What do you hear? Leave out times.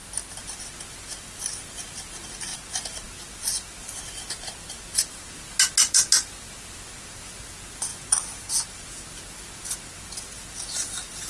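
A thin metal tool scraping and chipping pressed eyeshadow powder out of a plastic compact, with faint scratching between the taps. Short runs of sharp clicks from the tool tapping.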